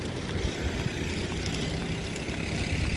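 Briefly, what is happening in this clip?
Road traffic on a town street.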